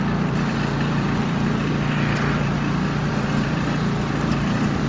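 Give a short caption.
Ride-on lawn mower's small engine running steadily as the mower is driven, an even hum at constant level.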